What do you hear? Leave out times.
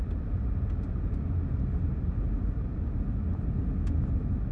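Steady low rumble of a car's Starfire M+S RSW 5.0 tires rolling on a snow-packed road, heard from inside the cabin.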